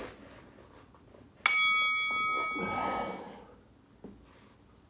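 A single bell-like metallic ring starts sharply about one and a half seconds in and dies away over about a second and a half. A short breathy rush of noise follows it.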